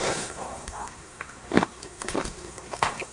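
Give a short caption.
Close-up chewing of a mouthful of kimchi wrapped around grilled pork belly: irregular crunches and mouth smacks.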